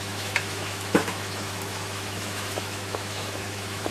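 Steady hiss of running water with a low hum from the tank pumps and water flow, and two light knocks about half a second and a second in as a plastic bucket of water is lifted and moved.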